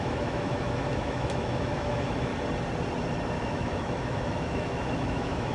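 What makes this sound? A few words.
ambient noise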